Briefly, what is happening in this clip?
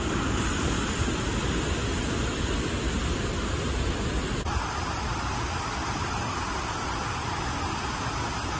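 A large waterfall swollen by heavy rain, a steady loud rush of water: the flow has doubled since the rain began.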